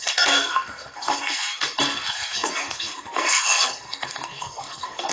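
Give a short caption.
Steel ladle stirring curry in a stainless steel pot, scraping and clinking irregularly against the pot's sides.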